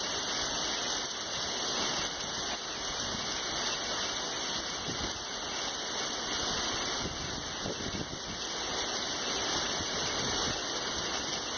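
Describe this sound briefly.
Heavy rain pouring steadily in a severe thunderstorm, an even rushing hiss with small swells and no break.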